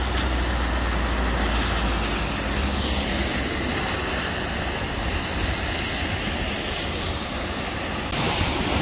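Steady rushing of a river in flood, with wind rumbling on the microphone; the rush gets louder and fuller about eight and a half seconds in.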